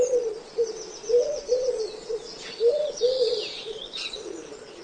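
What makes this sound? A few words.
collared dove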